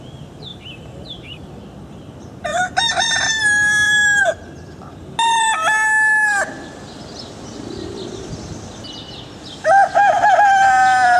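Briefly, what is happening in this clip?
Roosters crowing one after another, different birds in turn.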